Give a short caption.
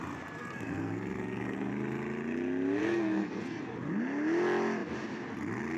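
Monster truck engine revving hard, its pitch climbing and dropping again and again.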